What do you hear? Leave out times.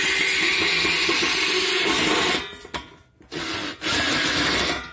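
Black+Decker cordless drill driving a long screw through the bottom of a metal bowl into wood.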